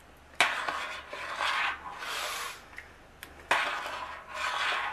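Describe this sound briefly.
Metal spoon stirring thick potato soup in a stainless steel pot, working in freshly added heavy cream. It scrapes along the bottom and sides in several spells, each starting with a sharp clink of spoon on pot.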